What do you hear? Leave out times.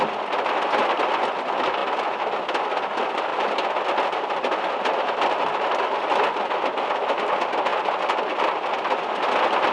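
Heavy rain falling steadily on a VW Beetle's metal roof and windows, an even patter that does not let up.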